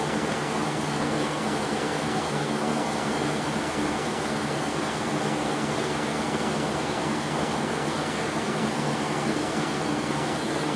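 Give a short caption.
Propane space heater running on high: a steady rushing noise with an even low hum underneath.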